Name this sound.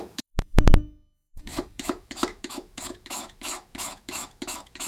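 utility knife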